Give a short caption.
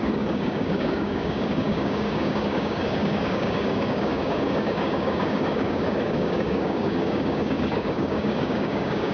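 Freight cars of a long mixed freight train (tank cars, boxcars and hoppers) rolling steadily past, their steel wheels rumbling and clicking on the rails.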